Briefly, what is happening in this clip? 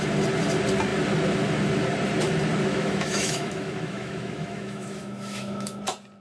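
Loud, steady hum of a running kitchen appliance.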